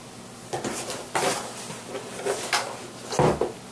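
Handling noise from bagged soft-plastic fishing lures: plastic rustling and crinkling in short bursts, a sharp click at the start and a thump on the table about three and a half seconds in.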